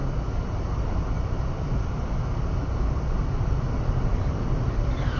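A brief burst of TV static hiss, then steady road and wind noise inside a car's cabin travelling at speed, growing slightly louder.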